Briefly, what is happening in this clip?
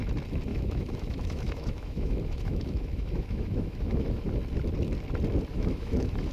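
Wind buffeting the microphone over the continuous rattle and clatter of a bicycle rolling over a rough track.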